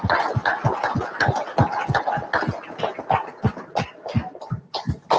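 Audience applauding: a scattered run of hand claps that thins out and dies away near the end.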